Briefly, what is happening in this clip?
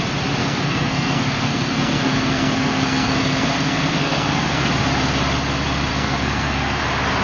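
Alexander Dennis Enviro400 MMC double-decker bus engine idling steadily at a stop.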